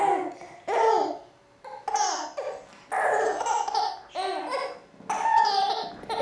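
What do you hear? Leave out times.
A baby laughing and babbling in a string of short high-pitched vocal bursts.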